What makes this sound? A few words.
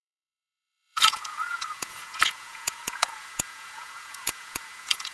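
painting tools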